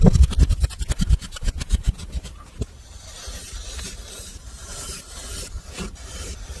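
Kinetic sand being worked with a black plastic stamping tool: a fast run of low thumps for about three seconds, then soft crunching and scraping as the tool is pushed into the sand and cuts out a cylinder.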